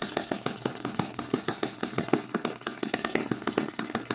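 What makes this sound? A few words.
model engine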